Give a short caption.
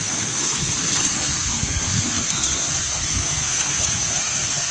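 Steady outdoor background noise: a constant high hiss over a low, uneven rumble, with no distinct events.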